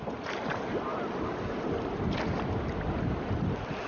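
Wind rumbling on the microphone over the rush of moving river water.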